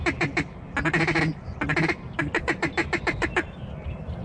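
Duck call blown by a hunter in runs of quick quacks: about five, a longer rolling note, a short burst, then about eight more. It is calling to ducks working over the decoys.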